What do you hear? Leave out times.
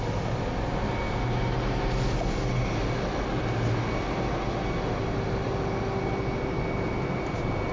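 A car idling, heard from inside its cabin.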